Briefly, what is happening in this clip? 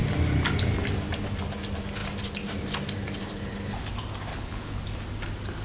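Close-up chewing with the mouth closed, with small wet clicks.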